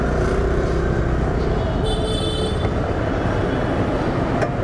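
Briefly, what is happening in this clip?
Steady rumble of engines and road traffic around a fuel station.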